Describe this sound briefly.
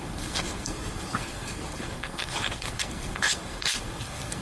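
Hobby knife blade scraping the edge of a small styrene plastic model-kit part in short strokes that come in quick, irregular runs, shaving off mold ridges and flash to smooth the edge.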